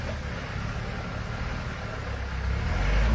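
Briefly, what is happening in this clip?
Off-road 4x4's engine revving in repeated surges with steadier, quieter running between them.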